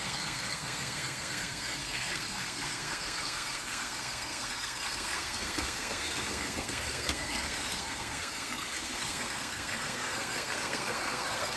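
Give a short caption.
A battery-powered TrackMaster Duck toy engine running with Oliver's coaches in tow: a steady motor-and-gearbox whir with the wheels rattling over plastic track.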